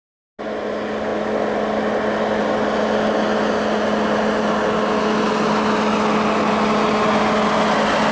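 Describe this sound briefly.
Class 47 diesel locomotive D1500, its Sulzer twin-bank diesel engine running with a steady drone as it draws slowly past hauling coaches.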